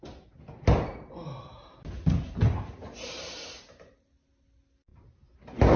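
Refrigerator door handling: a thud about half a second in, rustling and a short hiss, then the refrigerator door slams shut near the end, the loudest sound.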